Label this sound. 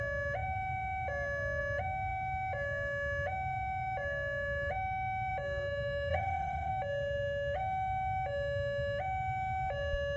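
crossing siren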